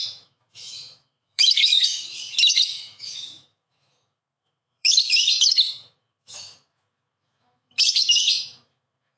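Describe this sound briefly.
Lovebird calling: a long run of short, shrill, scratchy chirps and squeaks, given in quick clusters with brief pauses between.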